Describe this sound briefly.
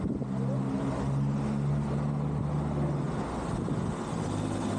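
Road traffic passing: the steady hum of car engines.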